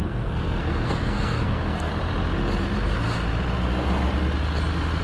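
BMW S1000RR sport bike's inline-four engine running as the bike rides off, a steady low drone that swells louder about three and a half seconds in.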